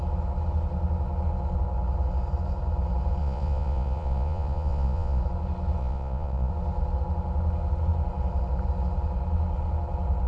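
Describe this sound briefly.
Catamaran water bus's engines running steadily under way: a constant drone over a deep rumble.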